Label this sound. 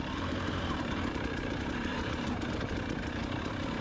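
dirt bike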